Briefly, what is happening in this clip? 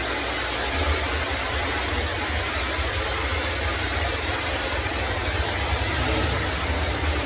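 Pressure-washer jet blasting concrete: a steady hiss of high-pressure spray over the low drone of the machine's engine.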